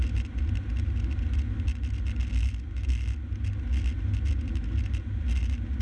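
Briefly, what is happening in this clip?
Fire engine driving at highway speed: a loud, steady low rumble of engine, road and wind noise, with many small ticks and rattles over it.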